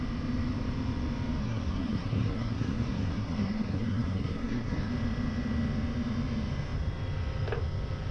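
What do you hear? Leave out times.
Loud, steady drone of shipboard machinery around the air-conditioning compressor and refrigerant vacuum pump.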